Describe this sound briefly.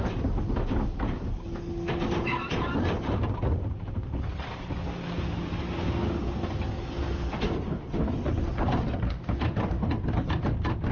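Rear-loader garbage truck with its engine running under a steady low drone, while its packer crushes trash in the hopper with repeated clattering and crunching knocks.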